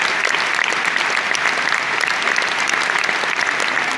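Large audience applauding steadily: many hands clapping at once, blending into a dense, even sound.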